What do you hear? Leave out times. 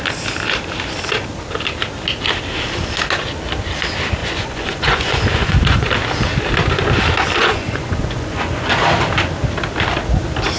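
White paper being handled close to the microphone: irregular crackling and rustling clicks.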